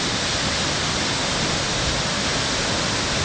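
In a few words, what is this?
waterfall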